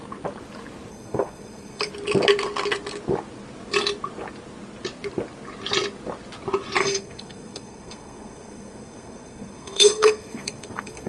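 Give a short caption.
Close-up eating sounds: chewing and mouth smacks with scattered small clicks.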